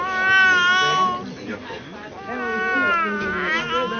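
Newborn baby crying in long, high wails: one cry at the start lasting over a second, then another beginning about two and a half seconds in.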